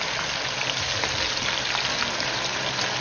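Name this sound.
frying onions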